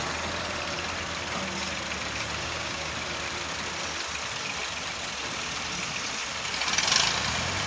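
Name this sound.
diesel engine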